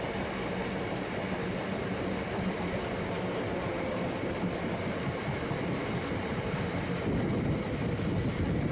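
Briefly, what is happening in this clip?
Double-headed GBRf Class 66 diesel freight train passing close by with loaded bogie sand hopper wagons.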